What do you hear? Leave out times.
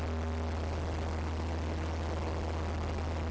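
Cessna 172's piston engine and propeller running steadily in flight, a constant low drone heard from inside the cabin.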